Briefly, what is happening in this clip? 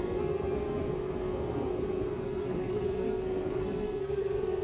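Quadcopter's electric motors and propellers in flight, picked up by its onboard GoPro: a loud, steady hum whose pitch shifts slightly up and down as the throttle changes.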